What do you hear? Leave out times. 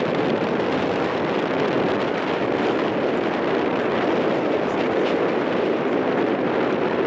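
Wind blowing over the microphone: a steady, even rush with no breaks.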